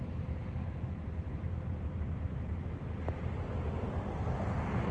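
Steady low rumble of distant road traffic, swelling near the end as a vehicle passes closer.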